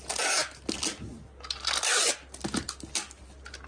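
Packing tape being run off a handheld tape dispenser and pressed onto a cardboard carton: two short rasping bursts of tape unrolling, near the start and about two seconds in, with hands rubbing the tape down and a few light clicks of the dispenser.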